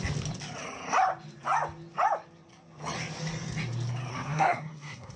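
Small dog barking during rough play: three sharp barks in quick succession about a second in, and one more near the end.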